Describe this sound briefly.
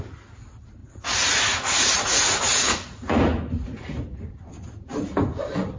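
Hand sanding along the edge of a painted wooden baseboard strip with folded sandpaper.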